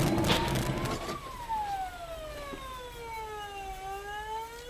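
Police car siren wailing: a slow rise in pitch to a peak about a second in, a long fall, then rising again near the end. A louder burst of noise accompanies the first second.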